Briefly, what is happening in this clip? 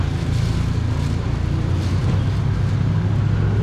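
Steady low drone of an idling engine.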